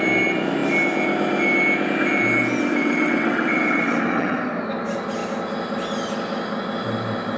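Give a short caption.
RC model Komatsu WA480 wheel loader running, its sound module playing a diesel engine sound.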